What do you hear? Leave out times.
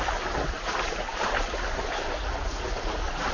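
Mountain bike riding through a shallow, wet stream bed: a steady rumble of wind on the microphone, with splashing and scattered crackles from the tyres over wet stones.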